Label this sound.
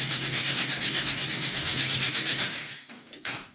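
sparkler machine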